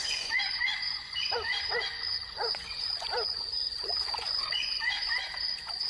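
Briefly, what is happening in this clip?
Insects and frogs calling: a steady, high, pulsing insect trill runs throughout, with short repeated frog chirps and calls over it.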